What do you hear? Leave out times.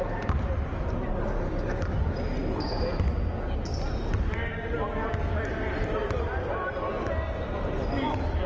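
A basketball bouncing on a hardwood gym floor, with indistinct voices of players and onlookers around it.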